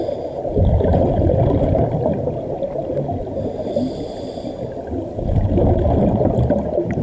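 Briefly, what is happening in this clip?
Scuba diver breathing through a regulator underwater.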